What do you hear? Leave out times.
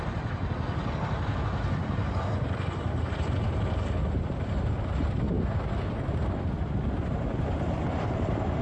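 Tandem-rotor helicopter, a CH-47 Chinook, flying low overhead, its rotors beating steadily.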